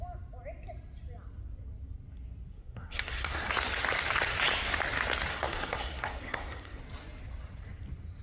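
Audience applauding: a dense patter of hand claps that starts about three seconds in, lasts about four seconds and dies away before the end.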